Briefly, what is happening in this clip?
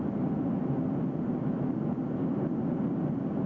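Steady cabin noise inside a Boeing 767-300 airliner in flight: the even, low rush of airflow and engines, unchanging throughout.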